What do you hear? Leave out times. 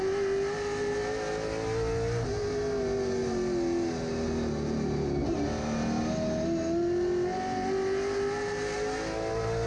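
Late model race car's V8 engine heard from inside the cockpit at racing speed.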